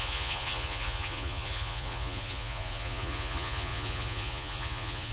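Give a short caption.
Unniyappam batter sizzling and frying in hot oil in the wells of an aluminium unniyappam pan.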